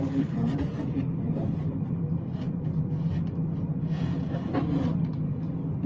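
Cardboard shipping box being torn open and handled, with faint scattered rustling and tearing over a steady low hum.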